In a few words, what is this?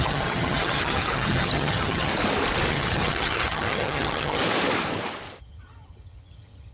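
waves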